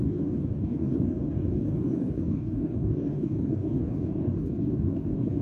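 Steady low rumble of a Boeing 737-300 in flight, its CFM56-3 turbofan engines and the airflow heard from inside the passenger cabin, during the climb after takeoff.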